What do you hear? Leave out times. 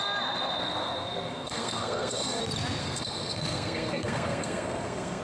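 Basketball game sounds in a gymnasium: a ball bouncing on the court and players and coaches calling out, echoing in the large hall.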